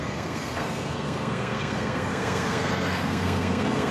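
A vehicle engine running with a steady low rumble, growing louder near the end.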